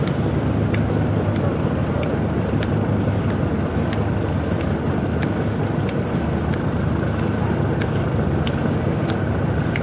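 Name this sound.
boat engine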